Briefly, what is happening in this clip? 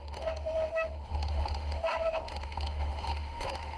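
Mountain bike riding over a gravel trail: tyres running on gravel and the bike rattling, with scattered clicks and knocks over a steady low rumble on the camera's microphone.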